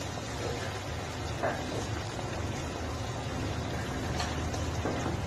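A pan of onion, tomato and cashew gravy thinned with water, heating toward a boil: faint steady bubbling with a few small pops.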